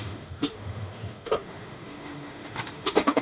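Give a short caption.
Water running from a kitchen tap, with clinks of metal pots and utensils.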